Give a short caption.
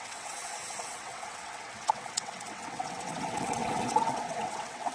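Scuba diver breathing through a regulator, heard through a camera's underwater housing.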